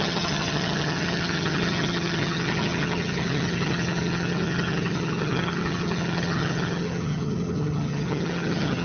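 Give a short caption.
Honda B20 four-cylinder engine running steadily as the lifted all-wheel-drive Civic with its automatic transmission is driven slowly.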